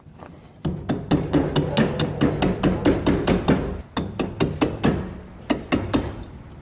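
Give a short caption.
Hatchet working thin kindling sticks on a wooden block.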